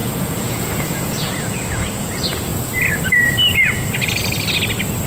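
Small birds chirping over faint outdoor background noise. About two and a half seconds in there is a louder run of whistled chirps, followed by a quick trill.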